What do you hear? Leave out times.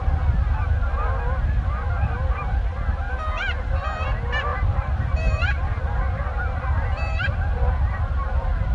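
A large flock of geese calling in flight, a dense, continuous chorus of overlapping honks, with a low rumble underneath.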